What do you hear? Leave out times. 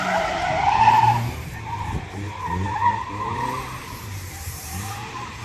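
Competition car's engine revving up and dropping back several times in short bursts of acceleration, with tyres squealing and scrubbing on the tarmac as the car is flung through tight turns.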